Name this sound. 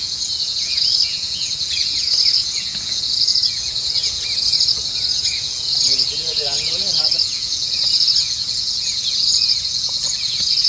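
insects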